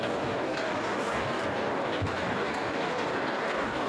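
Badminton rally: sharp racket strikes on the shuttlecock and footfalls on the court, several in quick succession, over a steady murmur of the arena crowd.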